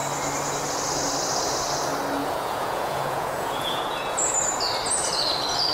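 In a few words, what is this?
bird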